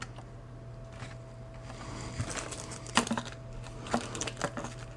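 Plastic packaging rustling and crinkling with several sharp clicks and taps, mostly in the second half, as a robot vacuum's charging dock is unpacked and handled.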